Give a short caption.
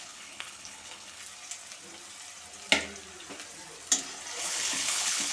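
Sliced onions and whole spices frying in oil in a metal kadai, with a faint sizzle.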